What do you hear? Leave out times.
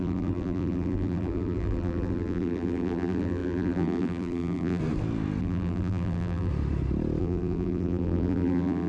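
Yamaha YZ250F's four-stroke single-cylinder engine under hard riding, revving up and dropping back many times as the rider opens and closes the throttle and shifts.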